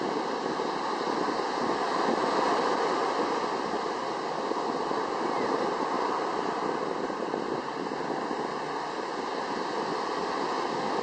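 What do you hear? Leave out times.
Surf washing onto the beach: a steady rushing hiss that swells and ebbs slowly a few times.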